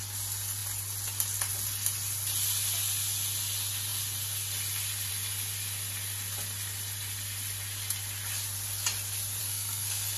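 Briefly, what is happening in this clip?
Raw chicken pieces sizzling steadily as they fry in hot oil with onions in a wok, stirred with a wooden spoon that gives a few light taps. A steady low hum runs underneath.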